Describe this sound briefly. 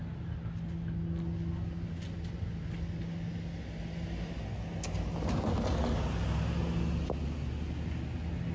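Road traffic: several cars pass one after another, each swelling up and fading, over a steady low engine drone.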